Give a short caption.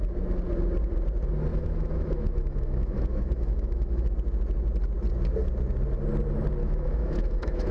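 Off-road 4x4's engine running at low revs while the vehicle crawls over a rough dirt track, its pitch rising and falling with the throttle over a heavy low rumble. A few sharp knocks from the vehicle going over the bumps.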